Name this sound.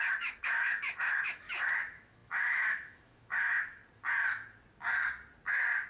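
crow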